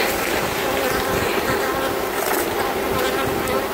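Honeybees buzzing steadily and faintly around an open Langstroth hive, with a couple of light knocks as the wooden super is handled on top of it.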